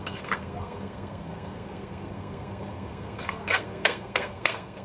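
Som tum being pounded with a pestle in a mortar: a couple of knocks at the start, then, from a little past the middle, a run of sharp strikes about three a second.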